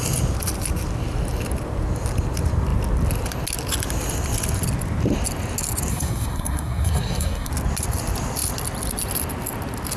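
Light metallic clicks and rattles of a fishing hook and lure being handled as they are worked out of a small bass's mouth, a few sharp ticks standing out, over a low steady rumble.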